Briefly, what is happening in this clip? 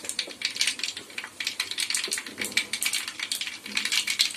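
Mustard seeds and urad dal popping and crackling in hot oil in a kadai, the tempering stage of the dish.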